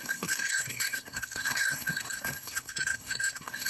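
Bells on a riding horse's harness jingling in time with its walking steps, with knocks of its hooves on a stone path.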